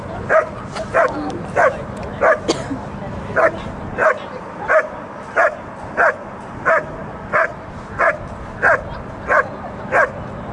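A working dog barking steadily at a helper cornered in the blind: the hold-and-bark of a Schutzhund protection routine. The barks are short, loud and evenly spaced, about one and a half a second, with no break.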